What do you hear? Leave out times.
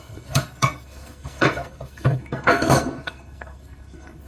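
Ceramic plates and cutlery clinking and knocking on a wooden table as pizza slices are served.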